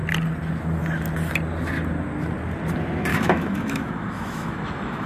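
A vehicle engine idling steadily, with scattered knocks and clatters over it; the loudest knock comes about three seconds in.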